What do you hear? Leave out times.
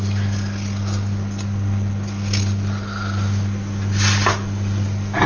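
Potato chunks and vegetables set down into a metal roasting tray, giving scattered knocks and clinks at irregular intervals, over a steady low hum.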